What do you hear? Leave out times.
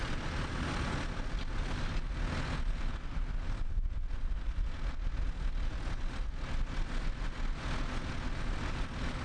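Diesel tractor engines running steadily, a continuous low rumble.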